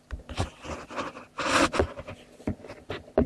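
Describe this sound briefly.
African grey parrot eating breakfast cereal: a run of sharp, irregular clicks and taps.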